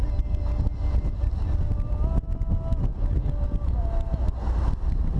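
BMW 320 convertible driving with the top down: wind buffeting the open cabin and microphone over a steady low rumble of engine and road noise.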